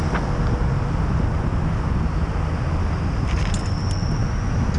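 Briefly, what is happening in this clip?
A motor vehicle engine running close by.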